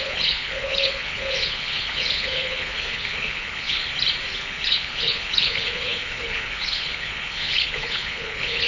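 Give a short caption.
Birdsong: many small birds chirping and twittering in clusters over a steady hiss.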